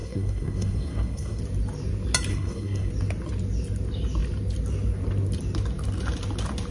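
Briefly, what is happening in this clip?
A person chewing crunchy homemade groundpea (peanut) candy.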